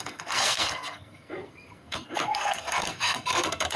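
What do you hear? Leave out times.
A DVD handled and loaded into a laptop's optical drive: clicks, clacks and rustling as the disc is set on the slide-out tray and the tray is pushed shut.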